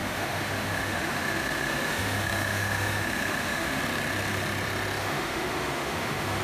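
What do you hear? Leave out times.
CHUANLIU CL-326J programmable pattern sewing machine running at speed, its needle stitching a dense back-and-forth pattern into jeans.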